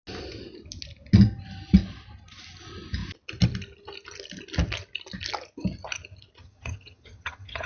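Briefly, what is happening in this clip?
A person chewing batagor (fried fish dumplings in peanut sauce) close to the microphone: irregular wet smacking and clicking mouth noises.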